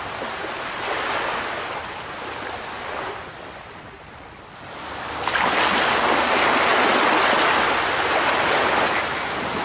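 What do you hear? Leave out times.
Water washing and splashing with wind on the microphone, rising and falling in irregular surges.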